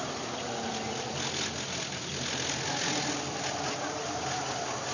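Pontiac Trans Am's V8 idling steadily.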